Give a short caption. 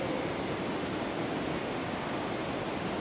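Steady, even rushing noise of a large indoor exhibition hall's room tone.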